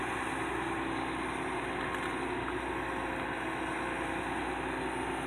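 John Deere S670 combine harvester running steadily as it harvests wheat: an even engine and machinery drone with no change in pitch or level.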